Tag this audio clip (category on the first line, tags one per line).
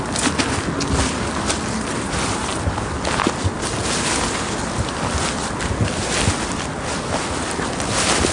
Sound effects > Human sounds and actions
foot
footsteps
grass
leaves
park
steps
walk
walking